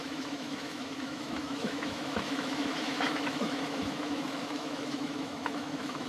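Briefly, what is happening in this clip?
Bamboo stalks and branches creaking and snapping with sharp clicks as a man climbs.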